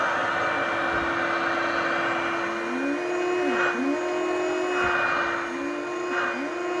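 Hoover Turbopower Freedom upright vacuum cleaner running steadily on speed 2. From about two and a half seconds in, a hand repeatedly chokes the airflow at the fill tube, so the motor pitch dips and recovers several times with short rushes of air; the choked airflow trips the bag-full indicator.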